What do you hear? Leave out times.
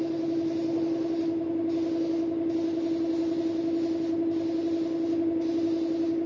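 Gravity-feed paint spray gun hissing in short bursts as the trigger is pulled and released, over the steady hum of an air compressor running.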